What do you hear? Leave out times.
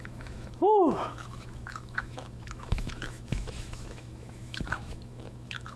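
Close-up chewing of a thick Paqui One Chip Challenge tortilla chip: a run of small, sharp crunches as the last piece is chewed down.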